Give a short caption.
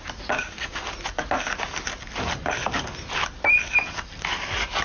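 Hands and a wooden spatula working wet clay on a clay prototype for a dry-lacquer vessel: irregular pats, slaps and soft scraping as slabs of clay are pressed on and shaped.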